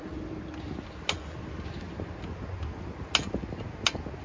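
A few sharp clicks from a 2005 Toyota Corolla's rear drum brake as the shoe adjuster is worked to set the new shoes, over a steady low rumble.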